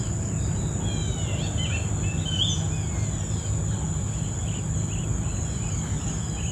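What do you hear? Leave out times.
Evening outdoor ambience: a steady, high-pitched insect drone of crickets, with scattered short bird chirps throughout.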